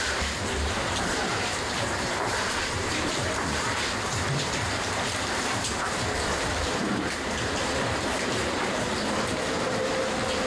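Steady rain falling, a dense even hiss with fine patter.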